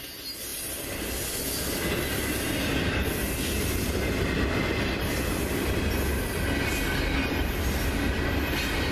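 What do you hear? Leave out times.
Double-stack intermodal freight cars rolling past close by: a loud, steady rumble and clatter of steel wheels on the rails, with a light high squeal from the wheels.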